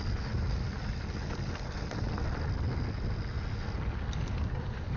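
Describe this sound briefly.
Wind buffeting the microphone while an e-mountain bike rides along a trail, over a low tyre rumble with scattered short clicks and rattles from the bike.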